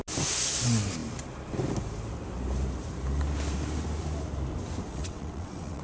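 Road noise inside a moving car's cabin: a steady low engine-and-tyre rumble with hiss. Right after a brief cut-out near the start, the hiss swells for about half a second.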